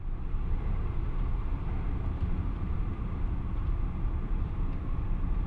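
Hurricane Patricia's wind blowing hard and buffeting the microphone, mixed with heavy surf breaking, in a steady noise that never lets up.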